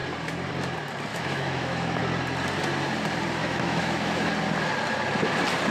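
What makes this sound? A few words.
4x4 engine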